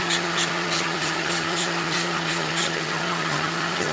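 Finger-pump makeup setting spray bottle misting in a quick series of about ten short hissing puffs, roughly three a second, stopping about three seconds in. A steady low hum runs underneath.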